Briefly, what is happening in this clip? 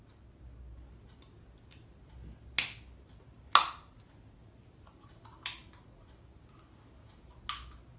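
Aluminium soda can being worked open by its pull tab: a handful of sharp metallic clicks and snaps.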